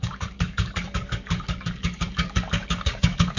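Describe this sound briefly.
Wire balloon whisk beating eggs with cold water and salt in a glass bowl.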